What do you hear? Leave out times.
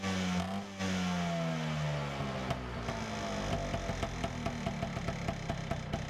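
Vespa PX 177's two-stroke single-cylinder engine breathing through a Sito Plus exhaust, idling with a steady pulse.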